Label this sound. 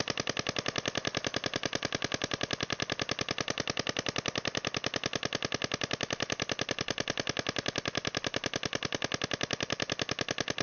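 paintball marker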